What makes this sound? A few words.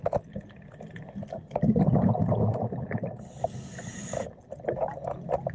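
scuba regulator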